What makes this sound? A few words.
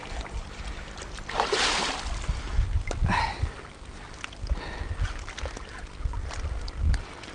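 fish splash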